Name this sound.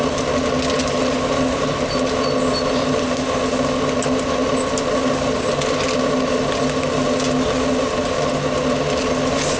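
woodpecker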